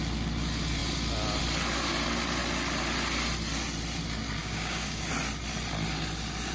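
Pressure washer surface cleaner running over concrete: a steady hiss of high-pressure spray from its spinning bar, over the low, even hum of the pressure washer engine.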